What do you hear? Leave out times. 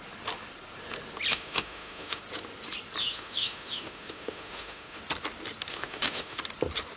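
Steady high-pitched chirring of insects, with scattered light clicks and taps of a hex key working the screws that hold a chainsaw's carburetor, and a few short high chirps.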